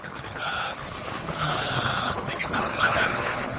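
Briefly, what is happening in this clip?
A man talking, with wind buffeting the microphone throughout.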